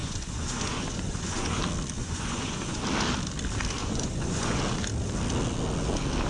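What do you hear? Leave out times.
Mountain bike ridden fast on a dirt trail, heard through an action camera: wind buffeting the microphone over tyre rumble on dirt, with frequent rattles and knocks from the bike over bumps.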